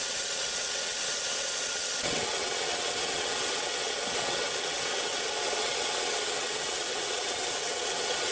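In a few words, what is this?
jet engine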